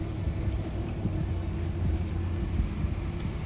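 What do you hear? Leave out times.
Wind buffeting the microphone outdoors as a steady low rumble.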